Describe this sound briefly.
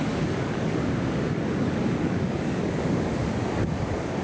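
Ocean surf breaking and washing up on a beach.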